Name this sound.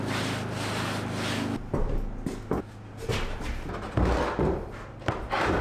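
motor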